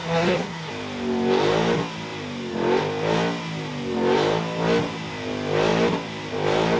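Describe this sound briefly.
Ford Mustang doing a burnout, its engine held at high revs and spinning the rear tyres.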